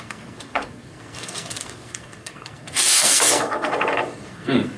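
A short, loud blast of compressed air from an EXAIR Precision Safety Air Gun, lasting about half a second and starting about three seconds in, followed by a brief clatter.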